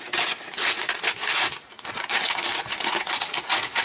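Plastic MRE heater bag and meal pouch crinkling in irregular rustles as they are handled and propped upright, loudest about one and a half seconds in.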